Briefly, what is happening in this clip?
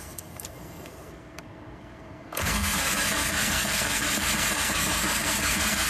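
2015 Subaru Forester's 2.5-litre flat-four cranked on the starter with the accelerator floored so no fuel is injected, priming the oil system.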